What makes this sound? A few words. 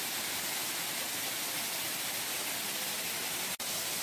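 waterfall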